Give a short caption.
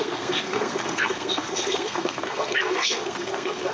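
Small pond waterfall running steadily into the water, with frequent sharp splashes and gurgles on top.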